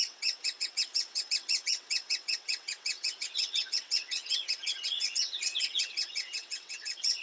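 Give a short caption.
Great spotted woodpecker nestlings begging for food from the nest hole.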